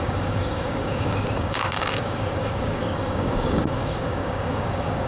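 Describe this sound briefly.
Small metal lawnmower parts being handled while a threaded rod with nut and washers is put together.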